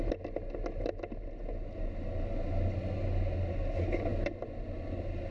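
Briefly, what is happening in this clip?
Off-road vehicle's engine running steadily as it travels over a rough dirt trail, with scattered knocks and rattles from the bumpy ground.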